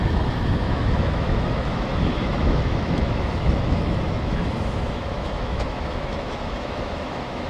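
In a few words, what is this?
vehicle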